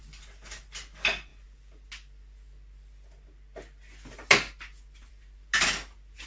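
Scattered knocks and clatter of kitchen things being handled: several light taps, a sharp knock about two thirds in, and a longer clatter near the end.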